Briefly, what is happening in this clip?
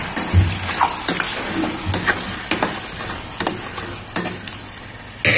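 A steel spoon scrapes and clinks against a kadai while masala sizzles in hot oil over a gas flame.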